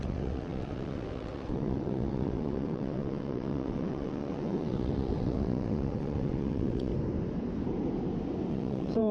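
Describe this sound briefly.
Ocean surf breaking on a beach.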